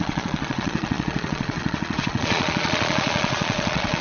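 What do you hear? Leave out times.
Diesel engine driving a rice thresher, running steadily with a fast, even beat.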